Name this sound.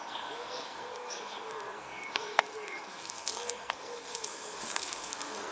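pigeon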